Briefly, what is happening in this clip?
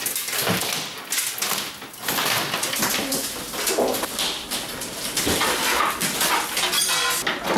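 Demolition clatter: plaster, boards and sheets being pried off walls and thrown down, with irregular knocks, scrapes and crashes.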